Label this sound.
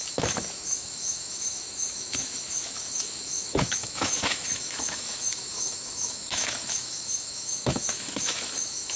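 insects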